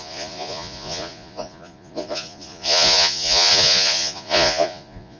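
Plastic bag of ice crinkling and rustling as the ice is handled, with a louder rattling rustle about three seconds in and then a single sharp clunk, the loudest sound, about four and a half seconds in.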